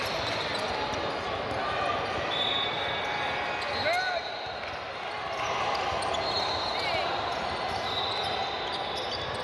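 Indoor basketball game sound: a ball bouncing on a hardwood court and sneakers squeaking, amid voices from players and spectators echoing in a large gym.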